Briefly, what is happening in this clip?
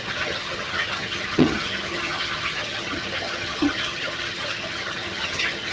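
Steady rush of running, splashing aquarium water.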